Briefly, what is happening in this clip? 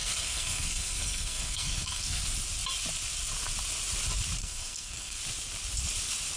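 Wagyu beef steaks sizzling steadily on a Yokozawa Teppan thick iron plate over a wood fire, with a few light metal clicks of tongs.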